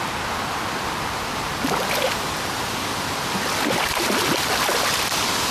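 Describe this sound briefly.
Steady rush of flowing water.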